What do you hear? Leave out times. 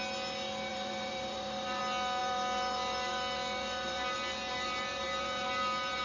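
CNC router spindle whining steadily as its cutter faces the top of a redwood board, with a rasping wood-cutting noise under the whine.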